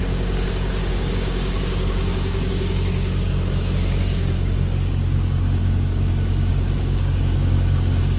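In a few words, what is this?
diesel engine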